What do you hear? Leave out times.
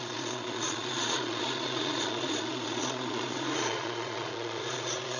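Metal lathe running, with a twist drill in the tailstock boring into black acetal (Delrin) bar stock. A steady motor hum sits under the scraping cutting noise, which grows louder as the drill goes deeper and the chips curl out.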